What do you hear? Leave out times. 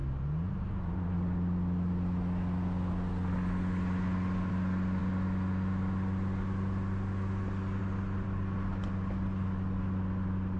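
Mitsubishi Lancer Evolution VIII's turbocharged four-cylinder engine heard from inside the cabin on the move.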